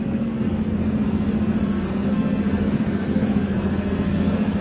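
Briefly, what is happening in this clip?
Volvo EC700 excavator's diesel engine running steadily with a deep hum, heard from inside the cab as the machine works its hydraulics to swing from the truck back to the dig.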